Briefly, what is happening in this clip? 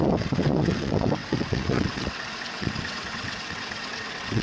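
Holden 6.0-litre V8 idling steadily under the open bonnet.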